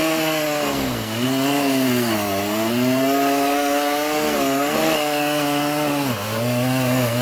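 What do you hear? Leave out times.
Stock Husqvarna 3120XP big-bore two-stroke chainsaw bucking a large log.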